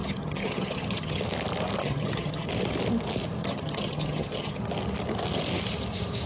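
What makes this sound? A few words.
plastic bag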